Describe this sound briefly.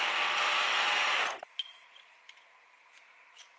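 Abrasive pad pressed against a steel rod spinning in a metal lathe, polishing it.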